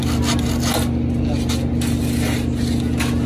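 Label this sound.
handsaw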